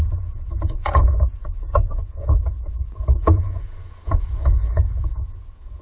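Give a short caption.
Hands working among parts in a car engine bay.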